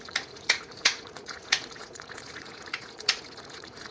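Thick base onion gravy simmering in a pan: bubbles pop with a few sharp clicks at uneven intervals over a steady hiss.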